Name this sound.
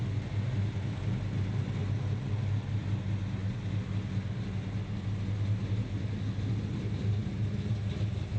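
car engine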